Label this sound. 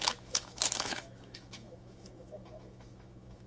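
trading cards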